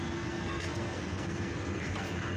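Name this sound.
footsteps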